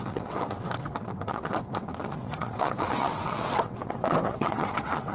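A cardboard box and its packing being opened and handled: an irregular run of small clicks, crackles and scrapes, with a short rustle about three seconds in.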